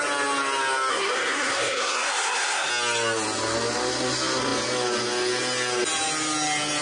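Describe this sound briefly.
Angle grinder with a cut-off wheel cutting through a steel truck bumper: a steady motor whine whose pitch dips and recovers as the wheel bites into the metal.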